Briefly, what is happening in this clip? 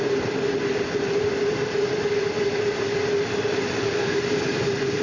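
Freight train wagons rolling past at close range.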